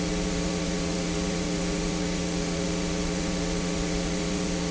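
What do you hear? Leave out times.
Steady electrical mains hum in the audio feed: a constant buzzing tone with a stack of overtones over faint hiss, unchanging throughout. No voices or other sounds come through.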